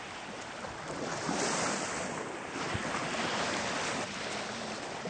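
Steady rushing noise of wind buffeting the microphone, swelling a little about one and a half seconds in.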